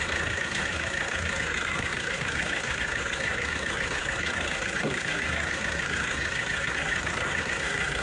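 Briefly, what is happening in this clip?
A band sawmill's engine running steadily at idle between cuts, with a few faint knocks.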